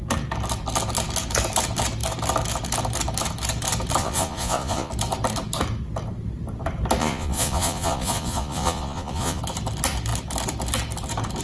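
Small screwdriver working the screws of a plastic screw terminal block on an access-control controller, a run of small clicks and scrapes as stripped wires are clamped in. There is a short pause about five seconds in.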